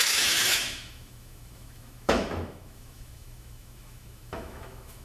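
Hand tools and metal parts being handled on a transmission case: a short scrape at the start, one sharp clank about two seconds in, and a lighter click near the end, over a low steady hum.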